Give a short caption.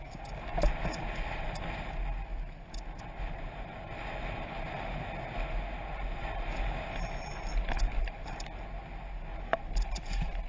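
Mountain bike descending a rough dirt trail, heard from a helmet-mounted camera: wind buffeting the microphone over the rolling tyres and the bike's rattle.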